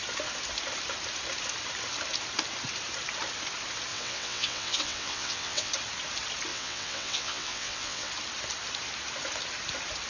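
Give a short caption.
Steady thunderstorm rain falling, with many separate drops striking close by as small sharp ticks.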